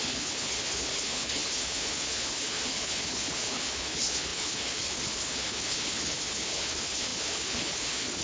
Soundscapes > Nature
RAIN-Samsung Galaxy Smartphone, CU Heavy Nicholas Judy TDC
nature, heavy, Phone-recording, rain